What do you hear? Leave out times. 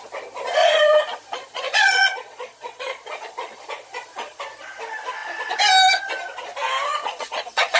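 Gà nòi gamecock roosters in their pens clucking over and over in short, pitched calls, with crowing now and then.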